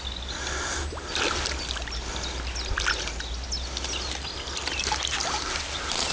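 Landing net moving in canal water as a small pike is released, with scattered light splashes and drips, over a steady low rumble.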